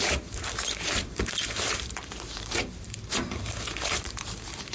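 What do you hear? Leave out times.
Hands squeezing and stretching a thick foam-bead slime, giving fast sticky crackling and popping.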